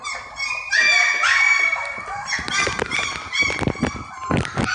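A series of high-pitched animal cries, several in a row, with sharp knocks and clicks among them in the second half.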